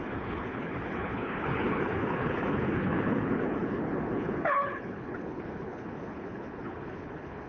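Wind buffeting the microphone over open water, with one short horn blast about halfway through: the race committee's finish horn sounding as a sailboat crosses the finish line. The sound cuts out abruptly near the end.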